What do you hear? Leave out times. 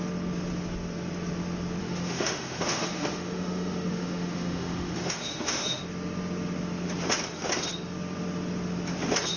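Engines of a cotton picker and a tractor running steadily as the picker's basket dumps cotton into a boll buggy, with scattered sharp clicks and knocks from the machinery.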